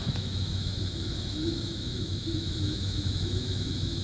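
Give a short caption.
Glass paperweights clinking lightly against each other and the wooden bowl as they are handled.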